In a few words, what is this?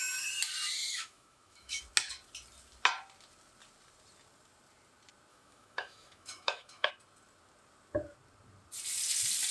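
frying pan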